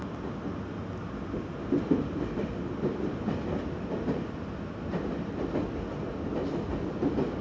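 Running noise of a Meitetsu electric train heard from inside the passenger car: a steady rumble of wheels on rail with irregular clacks and knocks as the wheels pass over rail joints.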